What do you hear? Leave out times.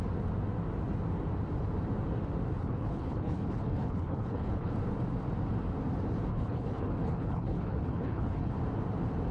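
Steady low road and engine rumble of a Daihatsu Wake kei car being driven.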